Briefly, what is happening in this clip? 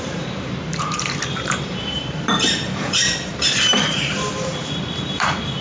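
Metal spoon stirring thick semolina and yogurt batter in a bowl, with irregular clinks and scrapes as it knocks against the bowl's sides.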